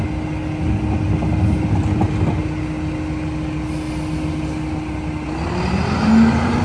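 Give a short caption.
Mack Granite garbage truck's diesel engine idling with a steady hum and a few knocks.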